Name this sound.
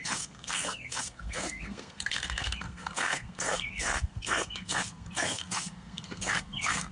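spray paint can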